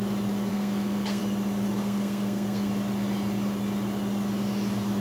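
Steady low electrical hum, such as a running household appliance makes, unchanging throughout, with a couple of faint ticks.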